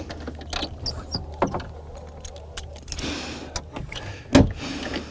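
Knocks, clicks and rattles of gear being handled in a boat, with two short stretches of hiss and a sharp loud knock a little under four and a half seconds in, then another just before the end.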